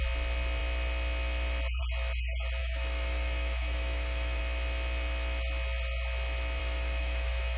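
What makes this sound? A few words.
mains hum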